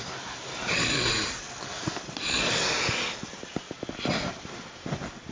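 A person breathing hard in three loud, hissing breaths, followed by scattered light clicks and knocks.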